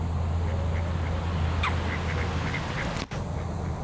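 Mallard ducks quacking: one stronger call about two seconds in, then a run of short, quick calls, over a steady low rumble.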